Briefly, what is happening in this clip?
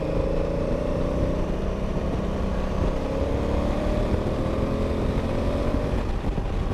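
Honda Africa Twin CRF1000 adventure motorcycle's engine running at highway speed under wind noise.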